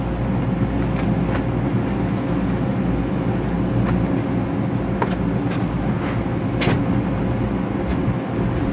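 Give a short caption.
A vehicle engine idling steadily, with a few sharp knocks over it.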